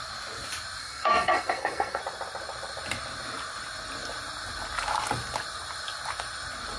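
A sharp clatter about one and a half seconds in that rattles away quickly, then the soft knocks and swishing of a spoon stirring hot milk in a steel pot.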